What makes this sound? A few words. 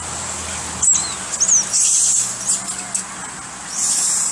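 bird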